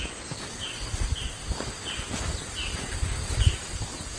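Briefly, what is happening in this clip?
Footsteps walking on a forest trail: dull low thuds at a walking pace.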